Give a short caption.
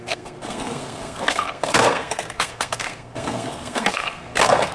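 Skateboard on flat asphalt during repeated nollie varial kickflip attempts.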